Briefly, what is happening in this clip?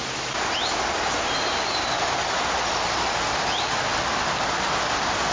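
Outdoor stream-side ambience with short, high bird chirps.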